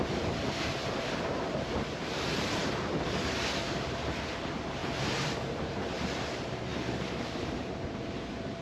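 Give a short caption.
Wind buffeting the microphone and spray rushing along the hull of a motor cruiser pushing through choppy sea at cruising speed.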